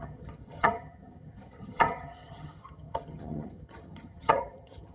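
A stainless steel chef knife slicing through an apple and knocking down onto the paper plate and counter, four times about a second apart. Each knock is followed by a short ring.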